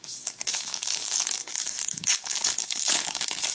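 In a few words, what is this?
card pack wrapper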